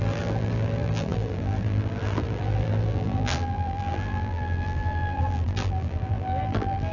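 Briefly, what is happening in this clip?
A fishing boat's engine drones steadily and low, with shovels striking and scraping crushed ice on the deck now and then.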